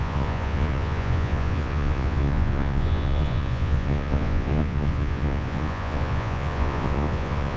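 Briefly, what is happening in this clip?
Wind rushing over the microphone of a camera on a moving bicycle: a steady low rumble.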